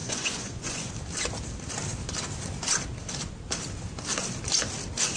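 Trading cards being flipped and slid against each other by hand: faint, irregular papery swishes and rustles, a few a little louder in the second half.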